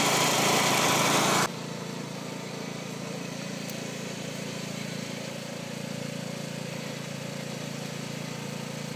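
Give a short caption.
John Deere lawn tractor engine running steadily, recorded up close while riding on lake ice.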